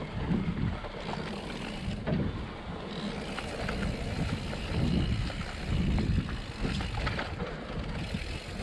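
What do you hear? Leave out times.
Mountain bike ridden fast along a dirt trail: tyres rolling over the ground, with short rattles and knocks from the bike over bumps and a low wind rumble on the microphone.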